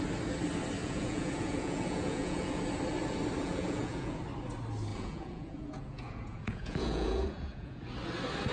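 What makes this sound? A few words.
key cutting machine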